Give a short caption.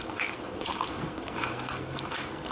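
A person biting and chewing crispy fried chicken wings close to the microphone, with many sharp crunches as the coating breaks and the meat is pulled off the bones.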